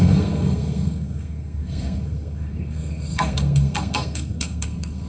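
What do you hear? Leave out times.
Metal grooming comb drawn through a dog's short coat, giving a low, uneven rustle.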